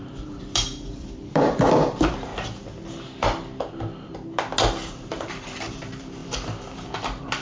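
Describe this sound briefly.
Handling noise from a small pen box being opened and unpacked: irregular clicks, taps and scraping rustles of the packaging.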